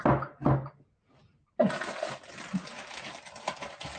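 Handling of rubber-stamping supplies on a craft desk: three short knocks in the first second, then from about two seconds in a soft, steady rustle with faint clicks.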